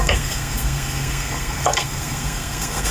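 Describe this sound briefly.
Sharpie permanent marker rubbing and scratching across a paper colouring page as small areas are filled in, coming and going in spells.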